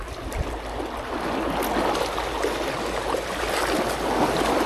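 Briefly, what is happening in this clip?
Sea water washing against a rock seawall, with wind rumbling on the microphone.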